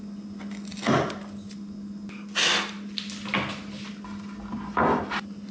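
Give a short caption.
Bench chisel pushed by hand through softwood long grain, a few spread-out short cutting scrapes and chip snaps.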